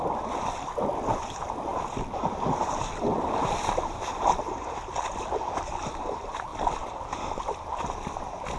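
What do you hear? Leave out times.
River current running and gurgling steadily, with a few brief knocks.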